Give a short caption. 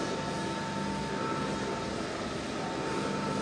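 Railway locomotive turntable rotating, its drive and running gear giving a steady whine over a continuous rumble.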